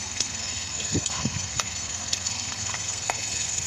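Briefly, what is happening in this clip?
Rough stone slabs knocking and clinking now and then as they are set down and stepped on in a loaded truck bed, over a steady background noise.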